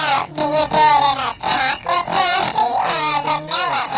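A voice making wordless, warbling sounds whose pitch slides quickly up and down, in several short strings broken by brief gaps: a comic gibberish reply in place of spoken words.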